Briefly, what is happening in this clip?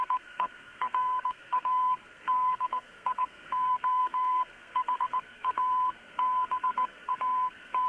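Morse code: a single tone of about 1 kHz keyed on and off in long and short elements, heard over a shortwave AM broadcast on an Icom IC-R8600 receiver. Steady band hiss and a faint steady higher whistle sit under it.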